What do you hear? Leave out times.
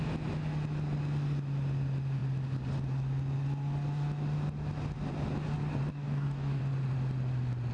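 Honda motorcycle engine running under way, with wind rushing over the bike.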